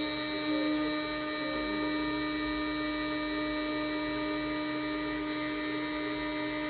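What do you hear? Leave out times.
CNC router spindle running with a steady high-pitched whine while a 0.5 mm conical bit engraves lines into birch plywood.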